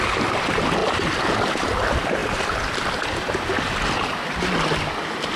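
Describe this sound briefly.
Feet splashing irregularly through river water while wading across, over the steady rush of the flowing stream.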